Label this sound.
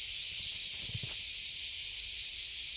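cicada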